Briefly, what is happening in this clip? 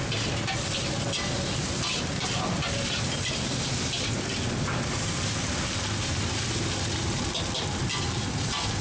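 Rice sizzling as it is stir-fried in a hot wok, a steady hiss broken by frequent clinks and scrapes of a metal ladle and spatula against the wok, over a steady low rumble.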